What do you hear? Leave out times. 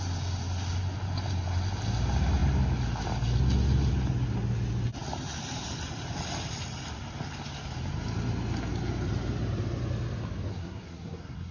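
Vehicles driving on a dirt road. First comes engine and road noise inside a Toyota Tundra's cab.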